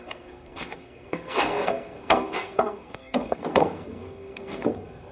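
Scattered knocks, clinks and brief scraping as metal tools and parts are handled on a lawn tractor's engine. The hits are irregular, and no motor or drill runs.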